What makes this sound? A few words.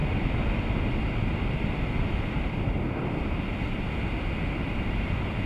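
balloon burner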